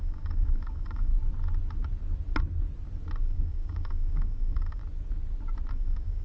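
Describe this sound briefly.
Suzuki Jimny driving on a bumpy dirt road: a steady low rumble with rapid clicking and rattling as it jolts over the ruts.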